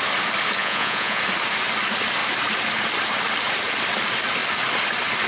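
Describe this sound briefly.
Flash-flood storm runoff flowing along the edge of a road: a steady, even rush of water.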